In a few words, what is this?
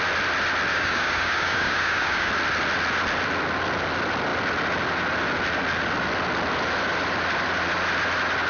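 race car engine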